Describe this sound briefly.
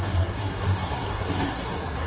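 Hankyu electric commuter train running, heard from inside the front car: a steady low rumble of wheels on rail with the clickety-clack of rail joints.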